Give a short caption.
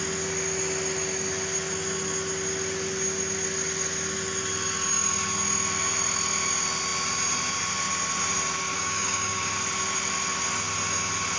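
Align T-REX 500 electric RC helicopter hovering, its brushless motor, gears and rotor blades making a steady high whine.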